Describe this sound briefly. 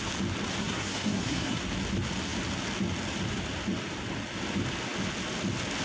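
Heavy rain drumming on a vehicle's roof and windscreen, heard from inside the cab: a steady, dense hiss with a deep rumble underneath.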